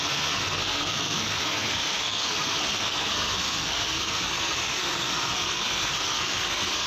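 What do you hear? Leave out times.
Heavy rain pouring onto a wet road, a steady loud hiss.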